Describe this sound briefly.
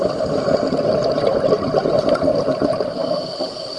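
Scuba divers breathing through regulators underwater.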